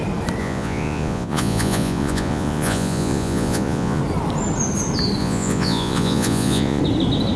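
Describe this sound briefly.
Birds calling in short chirps and descending whistles over a low, steady background rumble.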